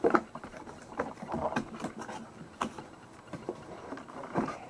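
Cardboard box and its packing being handled: irregular scraping and rustling with a few sharp knocks as a large CPU tower cooler is worked out of the box.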